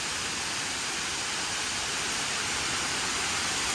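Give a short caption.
Rainstorm: a steady hiss of falling rain that grows slightly louder.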